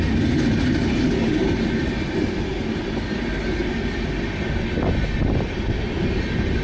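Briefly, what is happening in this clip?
WDP-4B diesel locomotive's 16-cylinder two-stroke engine working hard on the climb, with a high whine over its rumble. It grows louder as it approaches and passes close.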